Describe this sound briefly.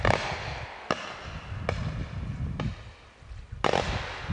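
A Category 2 consumer battery firework (Panda Feuerwerk 'Colorful Balloons') firing shot after shot, each tube launching a coloured star with a sharp bang.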